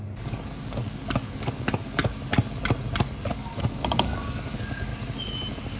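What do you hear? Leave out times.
Tuna and sautéed onions sizzling in a frying pan while a wooden spoon stirs and scrapes through them, with many sharp clicks of the spoon against the pan.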